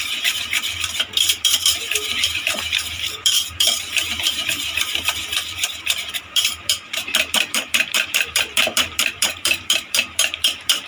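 Wire whisk beating egg mixture for an omelette in a stainless steel bowl, the wires clicking against the metal in a quick steady rhythm of about five strokes a second. The whisking stops just before the end.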